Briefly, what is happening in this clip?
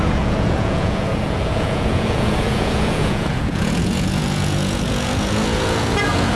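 Steady city road traffic: car and van engines running and tyres rolling through an intersection.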